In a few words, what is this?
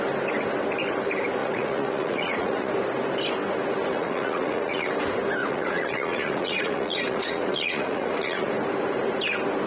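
budgerigar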